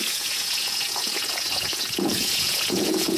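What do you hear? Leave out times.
Shallots and garlic cloves dropped into hot oil in an aluminium pot, sizzling.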